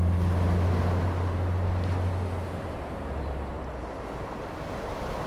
Imowzod, Ponso no Tao - Aircraft flying through
Aircraft flying through, Traffic Sound
Zoom H2n MS +XY